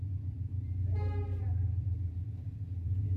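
Toyota 86's flat-four engine idling with a low, steady drone, not revved.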